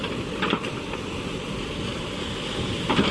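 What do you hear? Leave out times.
JCB backhoe loader's diesel engine running steadily while the backhoe bucket scoops river water and pours it out.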